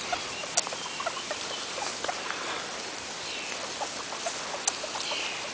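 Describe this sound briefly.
Guinea pigs grazing in grass: soft rustling and many small scattered clicks of grass being bitten and chewed, with a few sharper ticks.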